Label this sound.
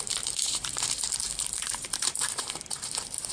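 candy wrapper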